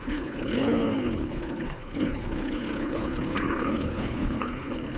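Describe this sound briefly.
Beta enduro motorcycle engine pulling hard on a rocky, muddy climb, its revs rising and falling repeatedly as the throttle is worked, with occasional knocks and clatter from the bike over the rough ground.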